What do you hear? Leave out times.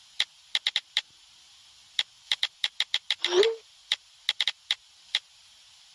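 Sharp, irregularly spaced clicks from the Jeep's electrical system with the engine not running.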